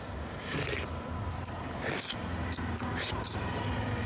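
Steady low hum of road traffic, with a few sharp knocks and clicks about two and three seconds in.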